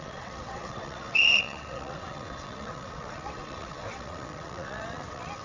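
A referee's whistle gives one short, loud blast about a second in, starting the wrestling bout, over a steady murmur of crowd voices.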